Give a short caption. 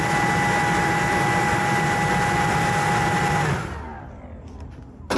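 Handheld blower running steadily with a whine, blowing air into the grill's glowing charcoal to stoke it hotter for searing.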